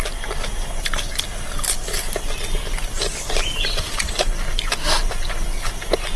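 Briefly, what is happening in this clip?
Roasted pig's head meat and skin being bitten and chewed: irregular crisp crunches and crackles, close up, with a steady low rumble underneath.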